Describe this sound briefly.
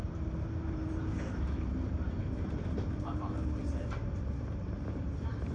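Inside a VDL DB300 double-decker bus on the move: a steady low diesel engine and road rumble, with a drivetrain whine that holds and shifts pitch a few times as the bus changes speed, and occasional rattles and clicks from the body.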